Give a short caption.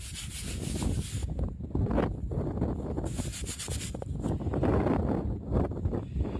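A small dug-up metal disc pressed under fingers and rubbed back and forth on waterproof trouser fabric to clean the soil off it.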